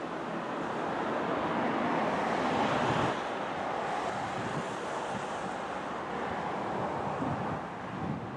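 Three GE diesel-electric locomotives (a C44-9W, an ES44AC and an ET44AC) running light as they approach, heard as a steady noise that swells to its loudest about three seconds in and then drops back.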